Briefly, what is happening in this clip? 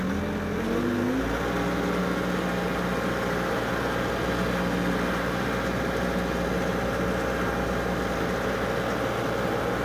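Tractor engine idling.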